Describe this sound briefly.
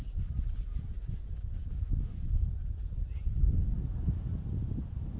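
Wind buffeting an open-air microphone.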